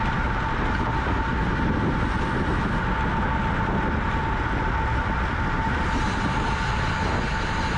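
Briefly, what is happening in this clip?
Wind rushing over a bike-mounted camera's microphone on a road bike moving at race speed, a steady rumbling noise with a thin constant whistle running through it.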